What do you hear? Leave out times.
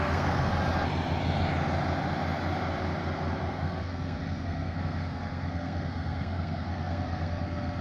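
Tractor diesel engines running hard under load with a fast, steady low firing beat, from a Massey Ferguson 375 towing another tractor by chain through sand.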